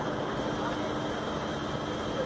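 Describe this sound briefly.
FAUN Rotopress garbage truck at work: the engine and the continuously rotating drum give a steady hum, broken by repeated clatter and clanks as the bin lifter raises recycling bins and tips them into the drum. People's voices are heard over it.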